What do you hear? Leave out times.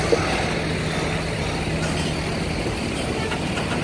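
Large diesel tour coaches running slowly as they turn and pull past close by, their engines a steady low rumble, with several short air-brake hisses at intervals.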